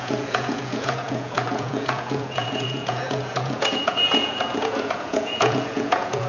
Santiago de Cuba, ensayo de tambores